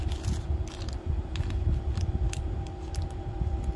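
Hands handling small plastic bags and the metal rings inside them: light crinkling and small clicks over irregular soft bumps against the table, with a faint steady hum underneath.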